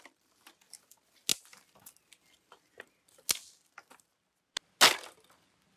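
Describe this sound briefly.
Dry sticks snapping as they are broken by hand: a series of sharp cracks at irregular intervals, with short rustles of wood being handled between them. It opens with a soft knock of tomatoes going into a cast iron pot.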